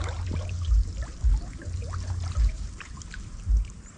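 Water trickling and splashing, with dull low thumps about once a second.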